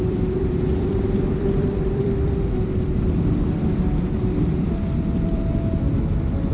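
Steady engine and road noise of a vehicle driving along a paved highway at speed, with a steady low drone and a faint hum.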